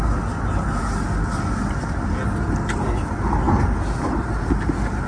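Steady low rumble of a CR400BF-A Fuxing high-speed electric multiple unit running on the line, heard inside the passenger car.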